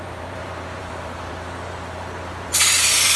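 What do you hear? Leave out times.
Compressed-air undercoating gun spraying undercoating from a can onto a car's underside.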